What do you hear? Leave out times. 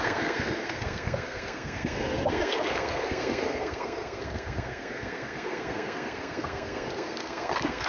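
Wind buffeting the microphone over shallow water lapping and swirling around a wader's legs.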